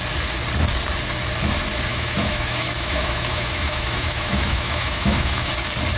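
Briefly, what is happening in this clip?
Diced onion, garlic and green chiles sizzling in hot oil in a frying pan over medium heat: a steady hiss, with the light scrape and tap of a spatula stirring them.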